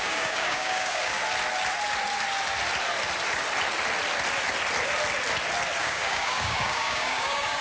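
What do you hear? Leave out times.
Studio audience applauding in a standing ovation: dense, steady clapping with cheering voices and whoops over it.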